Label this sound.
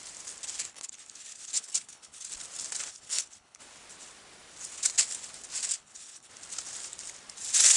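crow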